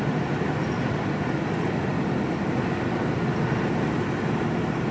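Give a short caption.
Steady drone of an HGV truck's diesel engine and road noise, heard inside the cab while driving.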